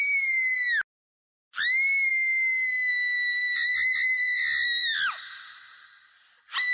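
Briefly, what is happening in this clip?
High-pitched screams, each held at a steady pitch.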